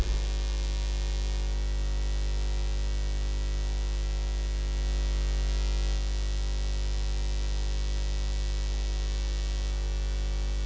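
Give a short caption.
Steady electrical mains hum with a stack of higher hum tones and a faint hiss, unchanging throughout; no speech.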